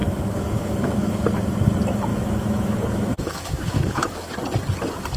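A steady low hum that cuts off abruptly about three seconds in, followed by wind buffeting the microphone and irregular water sounds around a small fishing boat.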